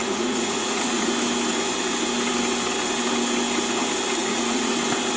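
Mini-lathe running at a steady speed, a low hum with a high whine over it, while a 0.5 mm drill bit feeds into a spinning steel bolt.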